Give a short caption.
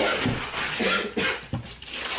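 Gift wrapping paper being torn off a box by hand.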